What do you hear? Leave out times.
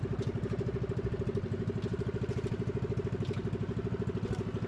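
Small engine of a motorized outrigger boat (bangka) running steadily at cruising speed.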